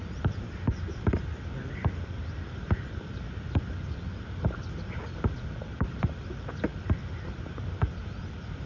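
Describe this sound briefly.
Basketball dribbled on an outdoor asphalt court.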